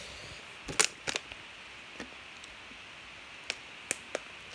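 Sparse sharp clicks and light crackles of a plastic water bottle being handled close to the microphone, the loudest about half a second in, over a faint steady hiss.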